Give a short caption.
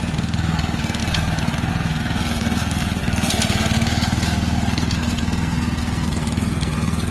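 Gasoline push lawn mower engine running steadily under load while cutting through tall, overgrown weeds.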